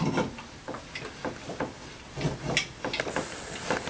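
Light, irregular knocks and ticks of a WEN 4208 benchtop drill press head being worked down onto its steel column, metal against metal, as it seats.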